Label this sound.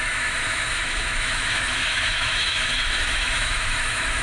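skiing wind noise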